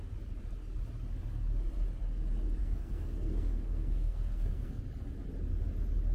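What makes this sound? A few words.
boat engine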